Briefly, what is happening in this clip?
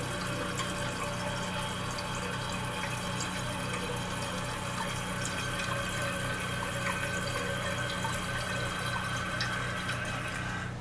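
Toilet cistern refilling through its float-valve fill valve.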